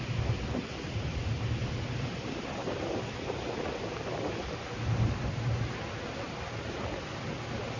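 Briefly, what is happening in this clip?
Wind buffeting the microphone on the deck of a moving boat.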